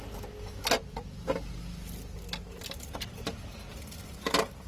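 Scattered metallic clinks and taps, about nine, irregularly spaced, as the valve cover is lifted off a Mitsubishi 4D56 diesel's cylinder head and set aside, over a steady low rumble.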